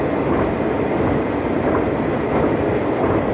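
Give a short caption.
Cabin noise of an X73500 diesel railcar under way: a steady running rumble and hum.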